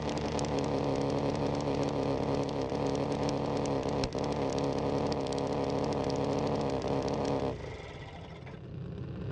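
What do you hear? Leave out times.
Jr. Dragster's small single-cylinder engine running steadily as the car rolls at low speed.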